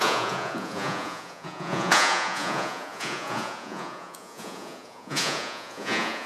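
Footsteps on a bare hardwood floor in an empty room: irregular knocks about every half second to a second, each with a short echoing tail, the sharpest a little past one and a half seconds in and again about five seconds in.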